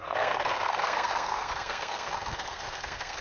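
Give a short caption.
Remote-control toy car's small electric motor and gears whirring.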